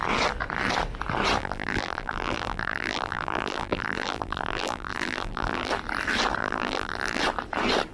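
Footsteps crunching on packed, very cold snow at a steady walking pace.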